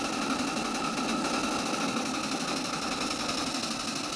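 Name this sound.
steam traction engine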